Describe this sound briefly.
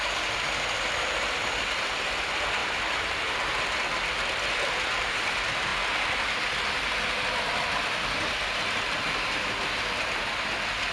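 Model trains running on a layout: a steady, continuous rolling rattle of small wheels on the track, with a faint whine from the locomotive motors.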